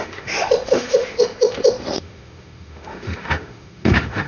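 A person laughing in a quick, even run of short 'ha' sounds that stops about two seconds in. A sudden loud sound follows near the end.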